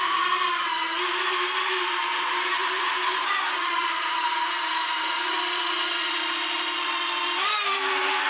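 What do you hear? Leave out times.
Small ducted-propeller toy quadcopter's motors: two short bursts.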